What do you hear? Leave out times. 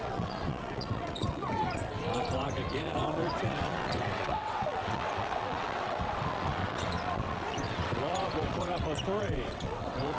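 Basketball game on a hardwood court: a ball dribbling and sneakers squeaking, over a steady noise of a large arena crowd.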